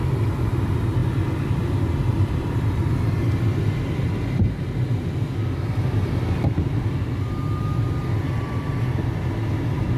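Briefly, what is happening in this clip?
Steady rush of airflow over the canopy heard inside the cockpit of a PIK-20E glider in gliding flight.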